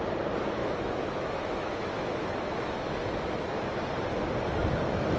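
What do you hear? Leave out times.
Ocean surf breaking on a sandy beach in a cove: a steady rushing wash of waves.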